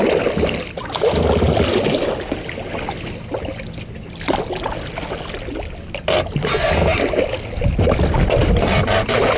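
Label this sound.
kayak paddling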